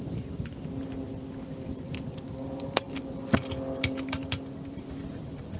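Clicks and rattles of nylon gear pouches and their plastic buckles and fittings being handled, with a cluster of sharp clicks about halfway through, over a steady low hum.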